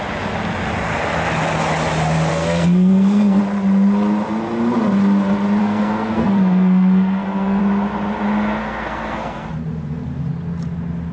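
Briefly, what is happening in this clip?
Ferrari sports car engines, a 458 Italia's V8 among them, accelerating hard past in several separate passes. The engine note climbs in pitch and drops back again and again as the cars change up through the gears.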